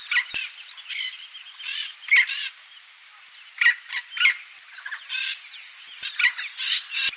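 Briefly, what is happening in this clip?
A steady high-pitched insect drone runs under many short, repeated chirping calls from small animals.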